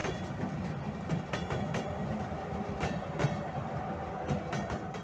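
Two coupled BB 75000 diesel-electric locomotives passing close by, with a steady low engine and rolling rumble and sharp irregular clicks from the wheels over the rail joints. The sound breaks off suddenly near the end, dropping to a faint background.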